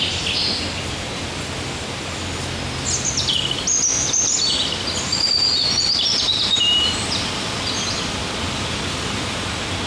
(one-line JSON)
{"title": "Chaumont-Gistoux, Belgique - In the woods", "date": "2017-05-27 10:55:00", "description": "European robin singing, and a Common Wood Pigeon rummages into the dead leaves.", "latitude": "50.67", "longitude": "4.70", "altitude": "131", "timezone": "Europe/Brussels"}